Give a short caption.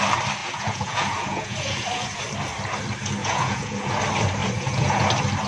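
Tap water running onto spinach leaves in a collapsible colander, splashing as hands turn the leaves, with water draining through the colander into the sink. A low steady hum sits underneath.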